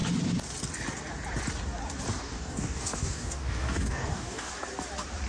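Footsteps on a rocky hiking trail: a run of light, irregular taps of shoes on stone. A low rumble at the start cuts off suddenly after about half a second, and a short low burst comes about four seconds in.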